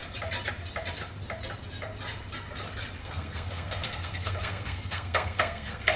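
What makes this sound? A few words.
stirring pot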